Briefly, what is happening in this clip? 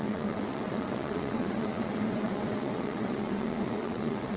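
Steady hum of electric commuter trains standing idle at the platforms, a constant low drone over an even noise.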